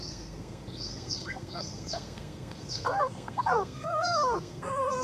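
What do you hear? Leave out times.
Very young puppy whimpering and whining for its mother, first in a few short cries.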